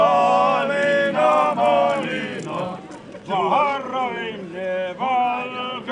estonia, mooste, folk singers
south estonian folk singers